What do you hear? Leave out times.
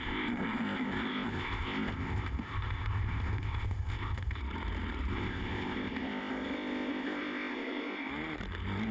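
Pit bike's small four-stroke single-cylinder engine, heard up close from the handlebars, revving hard and easing off over and over as it is raced on a dirt track.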